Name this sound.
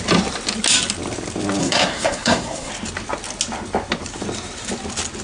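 handling noise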